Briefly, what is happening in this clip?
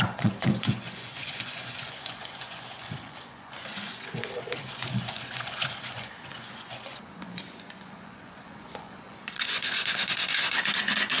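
Kitchen baking sounds.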